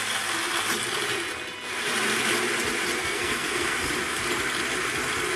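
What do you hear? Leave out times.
Countertop electric blender running at speed, blending cooled custard milk with ice cubes.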